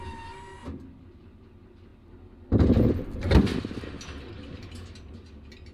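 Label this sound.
gooseneck hitch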